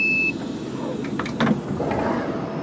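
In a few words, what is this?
train door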